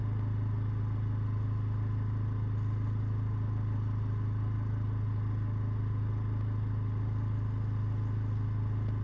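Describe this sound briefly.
Drain jetting machine's engine running steadily at a constant low pitch, the jet not spraying.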